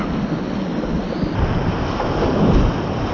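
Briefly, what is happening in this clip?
Whitewater rapids rushing and splashing around a kayak, heard from a camera mounted low on the boat, with water and wind buffeting the microphone in irregular low rumbles.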